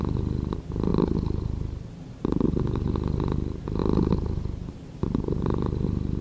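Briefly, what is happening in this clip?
A domestic cat purring.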